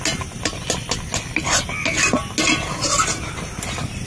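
A utensil stirring semolina cooking in milk and sugar in a pot, clicking and knocking against the pot in quick irregular strokes with soft scraping between them, as the mixture thickens into dough.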